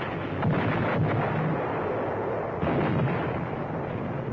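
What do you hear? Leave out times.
Battle soundtrack of artillery fire and shell explosions: a steady din of gunfire.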